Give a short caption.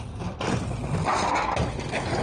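Irregular crunching and clicking of kick-scooter wheels and shoes on loose gravel.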